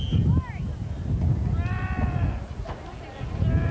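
Crowd or sideline at an outdoor football game heard through a camcorder microphone. Wind rumbles on the mic, a short high whistle sounds at the start, and drawn-out high-pitched shouts come about two seconds in and again near the end.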